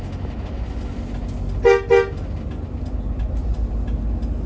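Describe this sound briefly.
Inside a Hino RM 280 coach on the move.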